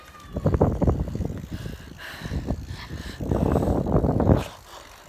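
Wind buffeting the phone's microphone during a fast bicycle ride, in two gusty spells of low rumble. The second spell dies away about four and a half seconds in.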